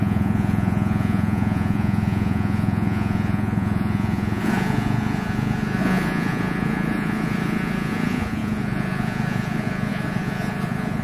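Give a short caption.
Riding lawn tractor's small petrol engine running steadily as it drives off towing a logging arch.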